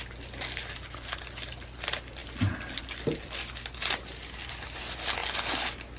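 Tissue paper crinkling and rustling as a small keychain is unwrapped by hand, in several short bursts with light clicks, the longest rustle near the end.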